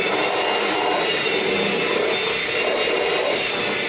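Electric hand mixer running with a steady whine, its beaters churning cake batter in a stainless steel bowl.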